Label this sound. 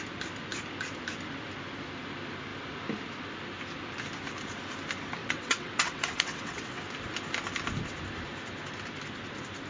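toothbrush scrubbing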